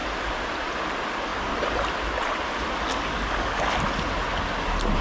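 Fast-flowing river running steadily: a continuous rush of water, with a few faint short splashes.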